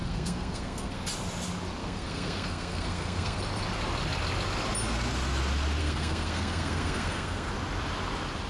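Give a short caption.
Road traffic driving past close by: cars and a city bus, with engine hum that swells and fades as each vehicle goes by.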